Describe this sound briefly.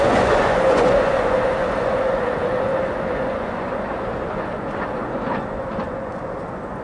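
Metro-North M2 electric multiple-unit train passing at speed.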